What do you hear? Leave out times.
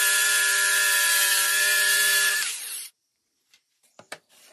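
Electric jigsaw cutting across a pine board.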